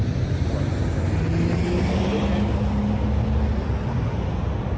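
Road traffic: a motor vehicle passing, its low hum swelling near the middle and fading, over a steady rumble.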